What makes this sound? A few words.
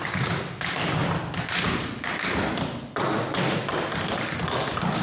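tapping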